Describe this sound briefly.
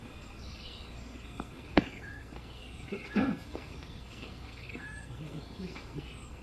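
Outdoor ambience with small birds giving short, repeated high chirps over a steady low hum.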